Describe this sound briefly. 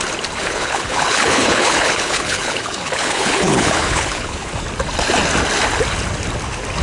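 Shallow river water rushing and lapping, with light splashing from hands and wading legs in the current. It swells louder a few times.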